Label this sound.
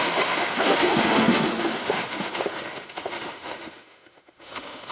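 basket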